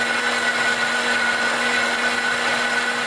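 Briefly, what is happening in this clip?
Optimum 9200 high-speed blender with a 3 hp motor, running on high and blending corn, cashews and water into a hot soup.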